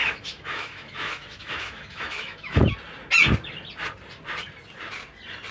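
Caged birds calling in an aviary: a whistled call that rises and falls right at the start, then two loud calls sweeping steeply down about two and a half seconds in. Light clicking and rattling runs throughout, from seed being sifted by hand in a plastic feed tray.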